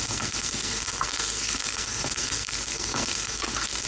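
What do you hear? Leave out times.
Food sizzling in a hot pan: a steady hiss with constant small crackles and pops.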